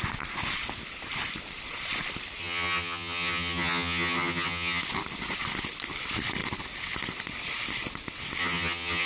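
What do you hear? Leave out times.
Heavy rain on flooded pavement: a steady wash of water with scattered sharp ticks of drops striking close to the microphone.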